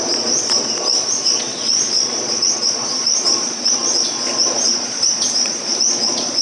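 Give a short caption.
Continuous insect chorus, a high-pitched, fast-pulsing trill, with a few short single notes from a bird scattered through.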